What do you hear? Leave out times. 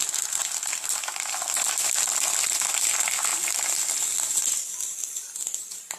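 Sago (sabudana) papad sizzling and crackling as it puffs up in hot frying oil, with many sharp pops.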